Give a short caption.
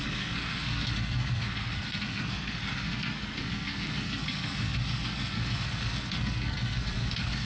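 Steady low engine drone.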